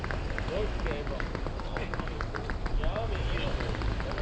abends, schritte auf historischem kopfsteinpflaster, stimmen von altstadt besuchern, ein pkw
soundmap nrw: social ambiences/ listen to the people - in & outdoor nearfield recordings
altstadt, judengasse